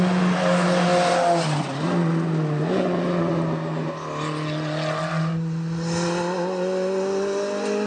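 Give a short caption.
Rally car engines at full throttle, revving up and dropping again and again through gear changes and lifts for the bends as the cars pass one after another.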